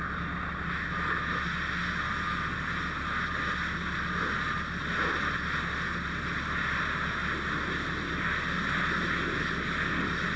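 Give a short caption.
Fire hose nozzle spraying water onto a car fire: a steady rushing hiss of water striking the car, with a low steady drone underneath.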